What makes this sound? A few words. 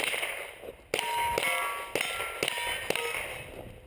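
gunshot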